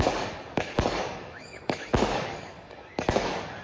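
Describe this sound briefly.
Fireworks display.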